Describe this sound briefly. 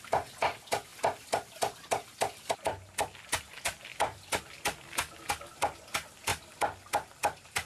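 A machete chopping leafy greens against a wooden block.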